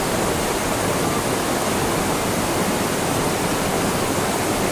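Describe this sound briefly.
Steady rush of a rocky forest river's flowing water, an even hiss with no change in level, with a few faint ticks here and there.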